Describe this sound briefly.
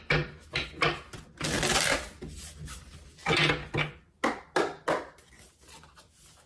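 A deck of oracle cards being shuffled by hand: quick slaps and taps of the cards.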